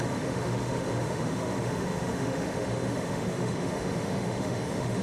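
Steady hiss with a low hum: room tone with no distinct sound event, and one faint click just before the end.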